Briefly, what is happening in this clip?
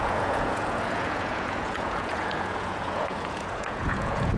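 Wind buffeting the microphone of a camera on a moving bicycle in strong gusts, over steady road noise.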